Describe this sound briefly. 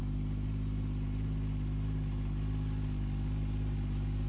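Kubota K008 mini excavator's newly fitted diesel engine running steadily, smooth and without knocking.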